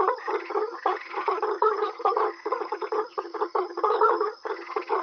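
Chorus of male blacksmith frogs croaking: short, overlapping calls, several a second, over one another. These are the males' mating calls to attract females.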